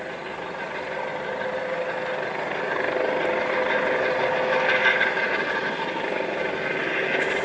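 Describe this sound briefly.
Steady engine drone with a held humming tone.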